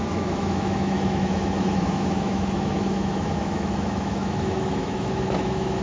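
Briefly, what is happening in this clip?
Diesel engine of a large all-terrain mobile crane running steadily.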